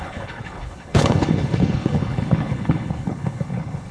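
Aerial firework shell bursting: one sharp, loud boom about a second in, followed by a long rumbling tail scattered with small pops.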